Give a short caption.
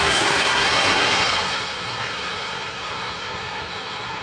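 Jet noise from a landing Boeing 787-9.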